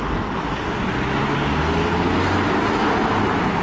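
Street traffic: a steady rush of road noise with a low vehicle engine hum that grows louder through the middle and eases off near the end.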